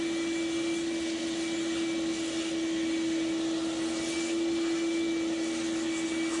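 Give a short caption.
Shop vacuum cleaning steel milling chips off a machine table.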